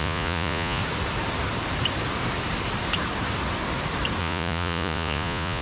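Steady rush of falling water from waterfall cascades, with a continuous thin high-pitched whine above it and faint short chirps about once a second.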